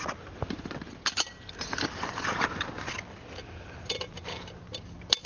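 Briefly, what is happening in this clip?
Camping gear being handled: a metal billy can in its cloth bag and a steel flask picked up and set down, giving scattered light knocks and clinks over soft rustling of canvas.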